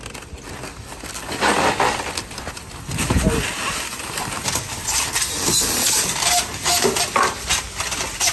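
Muffled voices and outdoor background noise, with a dull low thump about three and a half seconds in and scattered light knocks.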